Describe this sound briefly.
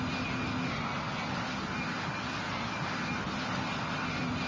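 Steady jet aircraft noise from a cargo jet in flight: engine and airflow noise with a low hum and a faint higher whine running through it.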